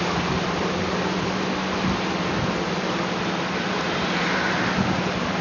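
Steady rush of wind over open water, with a low, steady hum underneath.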